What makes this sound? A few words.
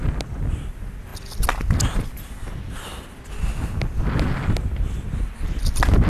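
tennis serve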